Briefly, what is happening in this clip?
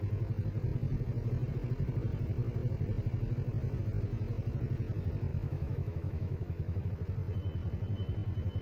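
Motorcycle engine running steadily while being ridden, with a fast, even pulse from its firing.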